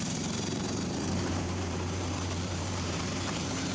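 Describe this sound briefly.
Komatsu PC200 hydraulic excavator's six-cylinder diesel running under load as it swings a bucket over a dump truck, mixed with the diesel of the dump truck close by: a steady, low engine drone.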